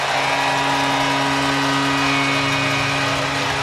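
Arena goal horn sounding one steady low chord throughout, over a haze of crowd noise.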